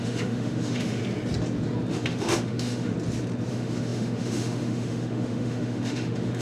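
A toddler's hands patting a refrigerator door and crinkling papers stuck to it: short rustles and taps, the sharpest about two seconds in and again near the end, over a steady low hum.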